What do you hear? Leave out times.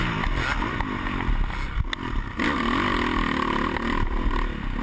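Dirt bike engine heard from a camera mounted on the bike, revving up and falling back again and again as the rider works the throttle over the jumps.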